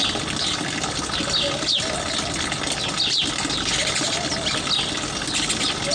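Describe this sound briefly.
House sparrows chirping: short, sharp cheeps at irregular intervals.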